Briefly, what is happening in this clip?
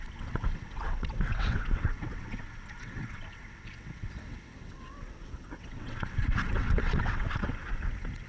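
Muffled water noise heard through a camera held just underwater: irregular low sloshing and rumbling as the water moves around it.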